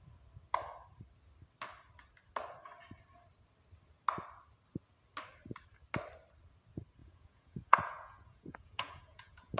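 Bare palms slapping a ball of roti dough back and forth to flatten it into a round for the tandoor: about nine sharp slaps, roughly one a second, at an uneven pace.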